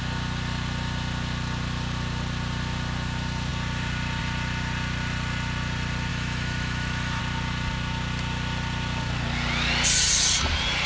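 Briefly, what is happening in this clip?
A small engine runs steadily with a pulsing low drone.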